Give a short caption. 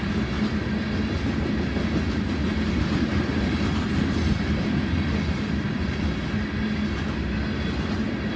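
Loaded gravel hopper cars of a Union Pacific freight train rolling past at steady speed: a continuous loud rumble of steel wheels on the rails, with faint high steady tones and scattered light clanks over it.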